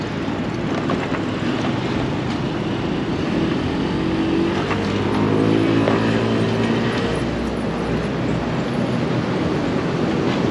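Street traffic noise, with a passing motor vehicle's engine growing louder toward the middle and then fading.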